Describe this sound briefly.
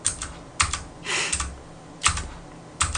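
A few light, irregular computer keyboard key presses, some in quick pairs.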